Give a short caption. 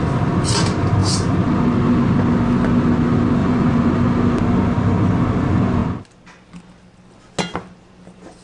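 High-flame wok burner running steadily under a wok while a metal ladle tosses and scrapes fried rice, with sizzling and sharp clinks of the ladle against the wok.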